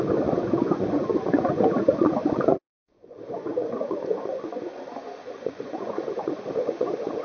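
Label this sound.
scuba bubbles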